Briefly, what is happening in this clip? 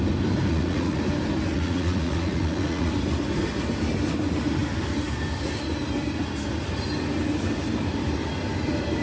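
Mixed manifest freight train of gondolas, tank cars and boxcars rolling steadily past, its wheels rumbling and clattering over the rails.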